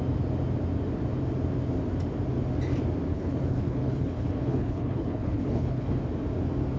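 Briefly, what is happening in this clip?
A steady low rumble with no change in level.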